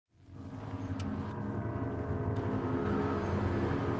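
A steady low drone made of several held pitches, fading in over the first half second, with a faint click about a second in.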